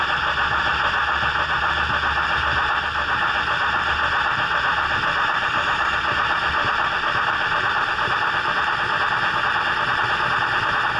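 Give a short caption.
Steam-locomotive running sound from a LokSound 3.5 DCC sound decoder played through the small 20x40 speaker of a Hornby OO-gauge Duchess model: steady rapid chuffing with hiss.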